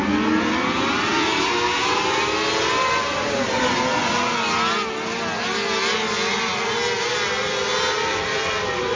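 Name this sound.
race car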